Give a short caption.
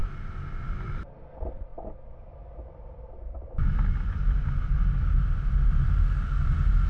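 Wind rushing over the microphone together with a Bajaj Boxer CT 100 motorcycle's small single-cylinder engine running under way.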